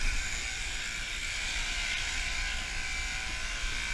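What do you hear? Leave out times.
Electric sheep-shearing handpiece running with a steady buzzing whir as its comb and cutter work through a lamb's fleece.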